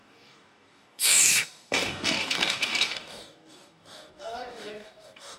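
The end of a heavy sumo deadlift set. About a second in comes a sudden loud burst, followed by a second or so of rattling and clattering, then strained voice sounds and hard breathing.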